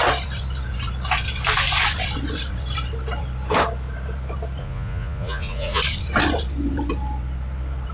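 Hydraulic excavator working in brush: its engine gives a faint, steady low hum, under irregular crackling and snapping of branches and undergrowth as the bucket tears through the vegetation.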